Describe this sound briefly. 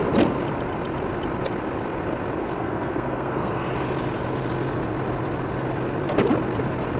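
Steady road noise of a car cruising at motorway speed, heard from inside the cabin: tyre hiss on wet asphalt over a low engine hum.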